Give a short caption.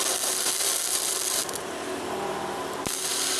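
Weweld Multimig 230 mini MIG welder burning gasless flux-core wire on square tubing: the arc crackles and hisses in two runs of weld. Each run starts with a sharp click.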